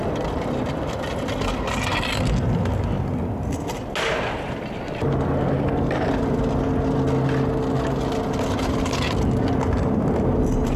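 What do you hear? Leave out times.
Stunt-scooter wheels rolling on concrete, with sharp metal clacks as riders pop onto and grind a metal handrail.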